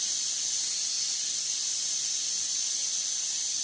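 Aluminium pressure cooker whistling: steam forcing out under the weight valve as a loud, steady, high hiss that stops abruptly at the end. It is one of the whistles counted to time the cooking of dal and rice.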